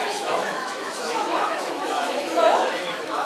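Indistinct chatter of several people talking at once in a lecture hall.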